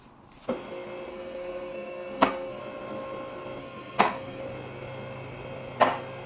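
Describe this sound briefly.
Two-post car lift raising a car.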